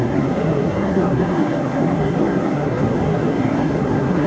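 Steady cockpit noise of an Eclipse 500 light jet on final approach: its twin Pratt & Whitney Canada PW610F turbofans and the airflow over the airframe make an even, low-pitched wash that does not change.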